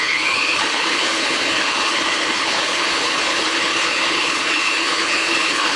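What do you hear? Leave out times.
A Ridgid 300 power pipe threader's motor runs steadily while the die head cuts threads on a spinning pipe.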